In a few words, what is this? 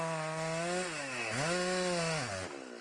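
chainsaw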